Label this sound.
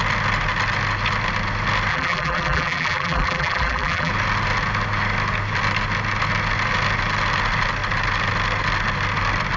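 lawn tractor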